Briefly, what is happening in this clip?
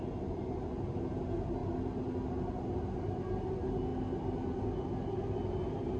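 Dubai Metro train running between stations, heard from inside the car: a steady rumble of wheels on rail with a held hum from the drive.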